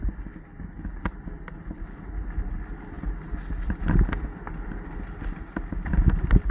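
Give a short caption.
Mountain bike riding over rough dirt singletrack, heard from a helmet camera: a steady rumble of tyres on dirt with frequent knocks and rattles of the bike over bumps.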